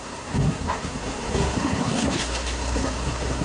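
Spiced chicken pieces simmering in a steaming pot with a soft, steady sizzle. A dull knock comes about half a second in and a sharp click near the middle.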